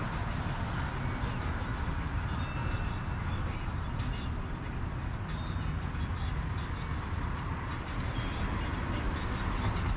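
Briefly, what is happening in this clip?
Steady street traffic noise, a continuous low rumble of passing vehicles.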